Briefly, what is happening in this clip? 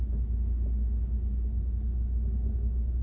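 Class 197 diesel multiple unit heard from inside the carriage while running: a steady low rumble of engine and wheels on the rails.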